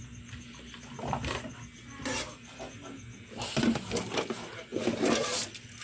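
Handling noise from weighing the catch on a spring dial kitchen scale: several short rustles and knocks as the catch and its container are shifted on and off the scale's pan, the loudest a cluster a little past the middle.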